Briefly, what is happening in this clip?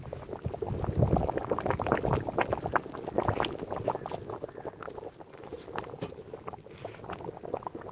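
Thick goat-head gravy boiling hard in a large iron kadai over a wood fire: a dense run of bubbles popping and plopping.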